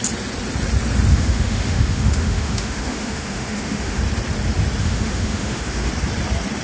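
Small rocky stream running over stones: a steady rushing of water with a low rumble underneath.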